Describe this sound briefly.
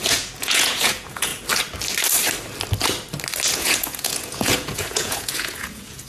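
Hands kneading and squeezing glossy slime coloured with lipstick, making a dense, irregular run of sticky crackles and pops.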